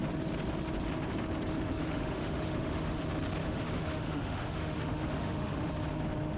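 A vehicle engine running steadily at an even speed, its pitch holding level under a heavy wash of road and wind noise.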